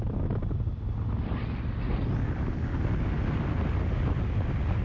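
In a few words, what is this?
wind noise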